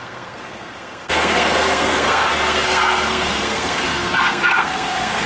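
Road traffic noise, then about a second and a half in a much louder stretch begins abruptly: a tour bus running close by, with two short bursts of its multi-note telolet horn.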